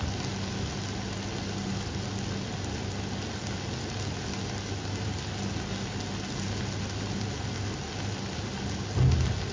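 Sliced eggplant, onion and tomato sizzling steadily in a hot pan, over a low steady hum. A brief low thump comes near the end.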